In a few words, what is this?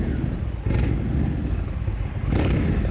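motorcycle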